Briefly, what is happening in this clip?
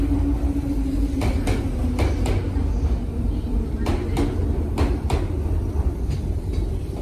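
Electric train running through the station: a steady low rumble with groups of sharp clacks as the wheels cross rail joints.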